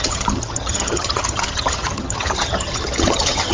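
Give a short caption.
Water splashing and trickling as a hooked rainbow trout thrashes near the surface. Scattered small clicks and knocks run through it.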